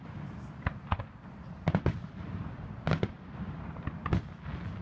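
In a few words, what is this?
fireworks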